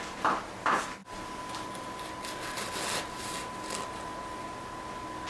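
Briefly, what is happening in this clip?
Bread knife sawing through a freshly baked 100% whole wheat loaf on a wooden counter.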